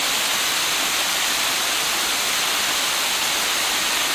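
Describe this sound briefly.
Water spilling down a small rock waterfall, making a steady, even splashing rush that does not change.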